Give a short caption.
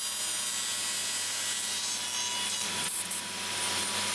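Spindle moulder with a large cutter head running and cutting into clamped wooden boards. It gives a loud, steady cutting noise over the machine's hum, in four long stretches with short breaks between them.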